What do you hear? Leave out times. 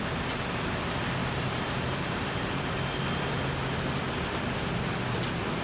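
Steady, loud roar of airport ramp noise from aircraft and ground-equipment engines running.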